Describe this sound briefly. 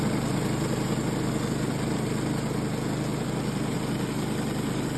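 Woodland Mills HM130MAX portable bandsaw mill running steadily on its Kohler engine while the band blade saws lengthwise through a black birch log.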